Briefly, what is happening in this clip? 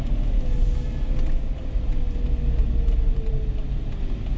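Dodge Charger 3.5-litre V6 driving on city streets: a steady low engine and road rumble.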